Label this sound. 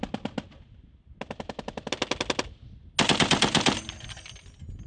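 machine gun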